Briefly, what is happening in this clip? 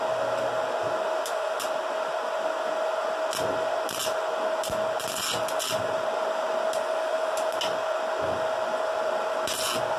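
Stick-welding arc crackling in short bursts as an electrode tacks thin perforated sheet metal at lowered amperage, over a steady machine whine. The crackles come several times.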